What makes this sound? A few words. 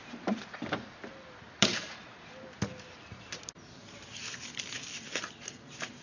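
thuds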